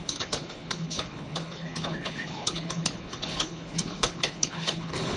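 Hand socket ratchet wrench clicking in quick, irregular runs as a bolt at a scooter's center-stand mount is turned. A faint steady low hum sits underneath.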